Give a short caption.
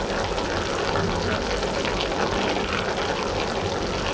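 Cabbage, carrots and chicken cooking in a pot: a steady sizzling, bubbling hiss. A few light clicks cut through it.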